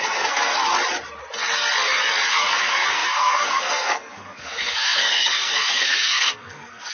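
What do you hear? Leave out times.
Turning tool cutting spinning end-grain wood on a lathe, a loud scraping and shaving noise. It comes in about five long cuts with short breaks between them.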